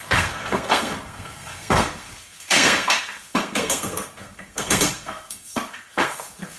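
A series of irregular knocks and bumps from objects being handled, the loudest a sharp knock about two and a half seconds in.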